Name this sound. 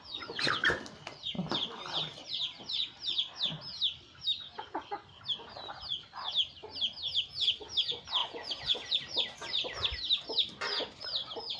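chick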